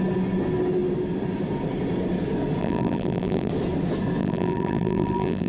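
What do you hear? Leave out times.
Empty coal hopper cars rolling past in a steady, continuous rumble of wheels on rail. Faint wheel squeal comes and goes as the cars take the curve of the wye.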